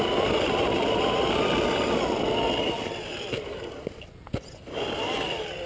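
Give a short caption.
RC scale crawler's brushed electric motor and geared drivetrain whining as it crawls over rock, the pitch rising and falling with the throttle.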